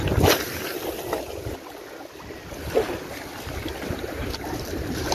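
Sea surf washing and breaking against shoreline rocks, with wind rumbling on the microphone and a couple of brief louder swells.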